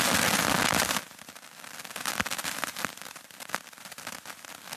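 Loud rustling and crackling of papers handled at a lectern, close to a headset microphone, for about a second. Then it goes quiet, with a few faint clicks and taps.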